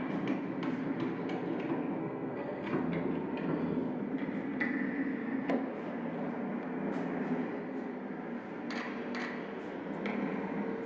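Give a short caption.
A steady drone with a low hum, broken by irregular knocks and bangs, heard as the soundtrack of a performance video playing on an old television.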